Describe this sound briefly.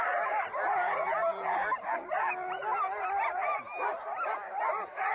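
A team of harnessed sled dogs barking, yipping and whining all at once in a loud, unbroken chorus: the excited noise of dogs on the gangline eager to run.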